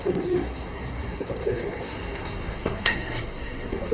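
Pigeon cooing in the background, a few short low coos roughly a second and a half apart, with a single sharp click about three seconds in.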